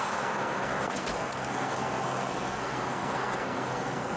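Car driving along a city road, heard from inside the cabin: steady road and engine noise, with two sharp clicks about a second in.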